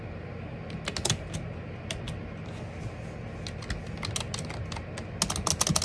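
Typing on a computer keyboard: scattered key clicks, coming in a quick, dense run near the end.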